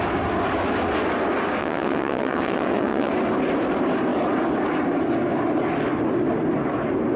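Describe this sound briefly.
Steady jet noise from a formation of BAe Hawk T.1 jet trainers, their Rolls-Royce Adour turbofans heard together as one continuous rushing sound that swells slightly as they turn.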